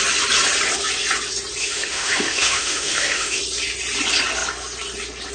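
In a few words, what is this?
pouring water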